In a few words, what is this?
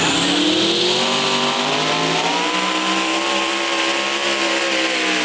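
tractor engine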